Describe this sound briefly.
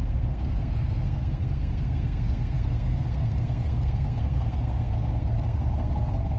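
Classic and muscle car engines running with a steady deep rumble.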